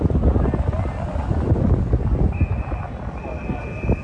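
Crowd of football fans chattering outdoors, with wind buffeting the microphone in an uneven low rumble. About halfway through, a steady high-pitched tone sounds, breaks off briefly and resumes.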